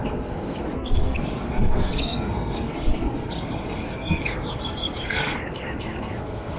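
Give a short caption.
Small birds chirping and singing over a steady outdoor background.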